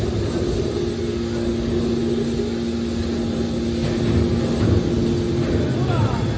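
Hydraulic scrap metal baler running as its hinged top lid closes: a steady hydraulic hum made of two held tones over a low rumble. The higher tone stops about five and a half seconds in, and a few short squeaks follow.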